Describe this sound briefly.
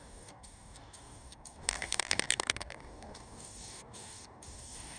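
Aerosol can of gray primer spray paint spraying in spurts.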